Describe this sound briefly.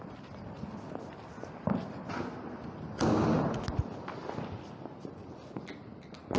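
Aerial sky shot firework going off.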